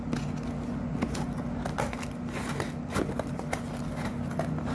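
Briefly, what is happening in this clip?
Scissors cutting through packing tape on a cardboard box and the cardboard flaps being pulled open: a run of sharp snips, crackles and scrapes.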